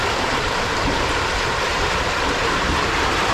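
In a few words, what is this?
river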